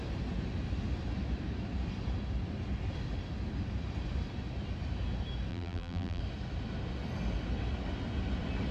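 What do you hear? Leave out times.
Freight cars of a manifest train rolling past: a steady rumble of steel wheels on rail, with brief high-pitched wheel squeals a few times.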